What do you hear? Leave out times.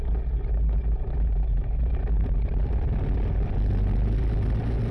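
Yamaha Raptor 700R sports quad's single-cylinder four-stroke engine running under load at varying throttle as it rides a dirt track. Wind on the handlebar-mounted camera's microphone adds a heavy, steady low rumble.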